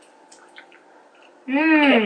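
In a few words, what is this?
candy handling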